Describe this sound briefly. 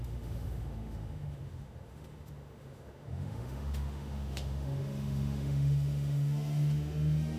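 A motor vehicle's engine running with a steady hum. It eases off.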